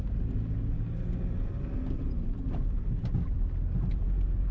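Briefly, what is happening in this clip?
A Nissan car driving, heard from inside the cabin: a steady low engine and road rumble whose pitch shifts a little with speed, with a few light knocks.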